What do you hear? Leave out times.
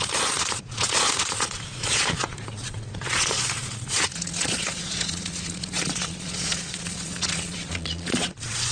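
Foil-wrapped slime ball squeezed in the hands.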